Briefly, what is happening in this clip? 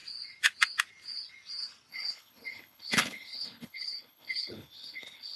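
Plastic toy fruit and vegetables being cut with a plastic knife on a plastic cutting board, pulled apart and put into a plastic basket: scattered clicks and clacks with a few longer scraping rasps. Crickets chirp steadily in the background.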